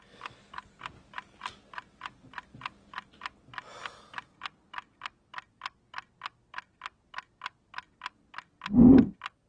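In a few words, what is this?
clock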